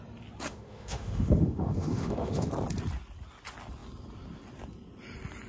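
Footsteps on gravel, with a sharp knock at the very start and a few scattered clicks.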